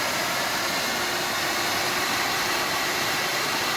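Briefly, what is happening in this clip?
Industrial vacuum cleaner's motor running steadily with a loud rushing hiss.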